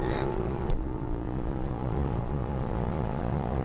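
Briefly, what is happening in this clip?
Porsche Cayman S flat-six heard from inside the cabin under hard acceleration on track: the engine note climbs in pitch through each gear and drops back at each upshift, several times over, over steady road and wind rumble.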